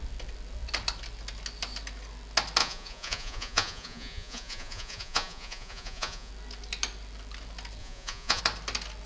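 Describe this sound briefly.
Typing on a computer keyboard: irregular runs of keystroke clicks as text is entered, over a steady low hum.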